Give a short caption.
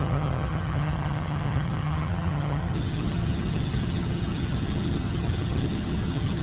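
Diesel tractor engines running steadily, driving a corn-cracking mill and auger as a grain trailer unloads.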